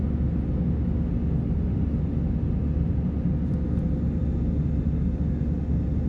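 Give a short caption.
Airliner engines and rushing air heard from inside the cabin during the climb after takeoff: a steady, low rumble.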